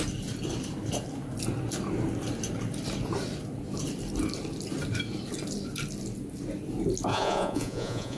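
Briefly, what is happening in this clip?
Close-up eating sounds: a person chewing a mouthful of rice and fish curry.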